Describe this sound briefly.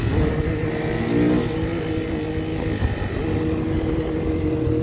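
Honda XR250 dirt bike's single-cylinder four-stroke engine running under way while ridden.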